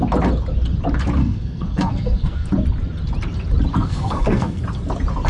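Small waves slapping irregularly against the aluminium hull of a small open boat, over a steady low rumble of wind on the microphone.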